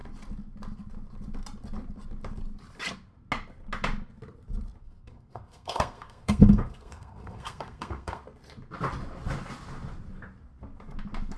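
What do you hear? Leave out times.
Hands opening a metal trading-card tin and its cardboard box: scattered knocks and clicks as the box and tin lid are handled, with two longer sliding sounds in between.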